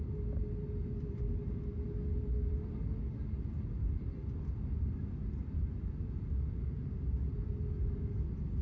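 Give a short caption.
Cabin noise of an Airbus A320neo taxiing, heard from a seat over the wing: a steady low rumble of the engines at taxi power and the wheels on the pavement.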